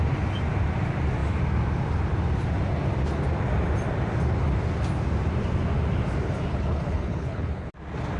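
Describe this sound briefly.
Steady cabin noise of a jet airliner in cruise.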